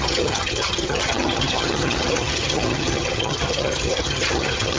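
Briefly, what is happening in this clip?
Bathtub spout running steadily, its stream splashing into shallow water in the tub as it fills.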